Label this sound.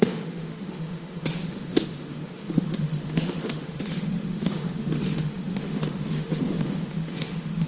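knocks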